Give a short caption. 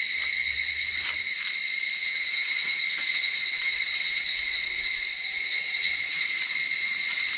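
Higurashi (evening cicadas) singing in a steady, high-pitched chorus.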